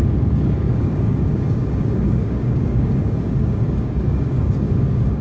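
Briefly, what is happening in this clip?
Airliner engines heard from inside the cabin, spooling up for takeoff. A steady low drone dips briefly.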